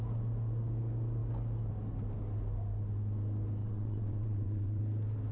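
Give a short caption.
Saab 9-3 Aero's turbocharged four-cylinder engine heard from inside the cabin, driven hard on track.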